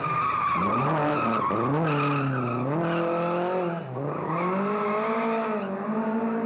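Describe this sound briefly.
Lada 2101 rally car's engine revving hard, pitch repeatedly climbing and dropping back through gear changes and corners, with tyres squealing as the car slides through the turns.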